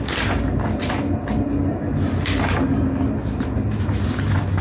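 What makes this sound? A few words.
handling noise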